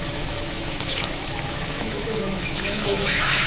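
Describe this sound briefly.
Batter-coated bread pakora deep-frying in hot oil in a kadhai.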